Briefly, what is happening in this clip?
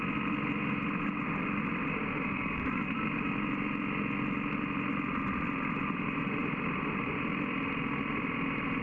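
BMW GS boxer-twin motorcycle engine running steadily at road speed, its pitch shifting a little as the throttle changes, under loud wind rush on the bike-mounted microphone.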